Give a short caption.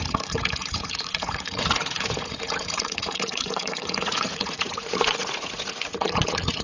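A thin stream of water from a hose pours steadily into a plastic tub while a parakeet bathes in it, flapping its wet wings and splashing, with a louder splash now and then.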